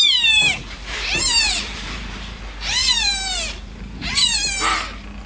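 Newborn kitten crying: four high, thin mews, each falling in pitch, about one every second and a half.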